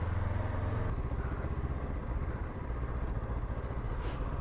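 Honda CL500's parallel-twin engine running steadily at low revs, a little louder in the first second, with a brief click about four seconds in.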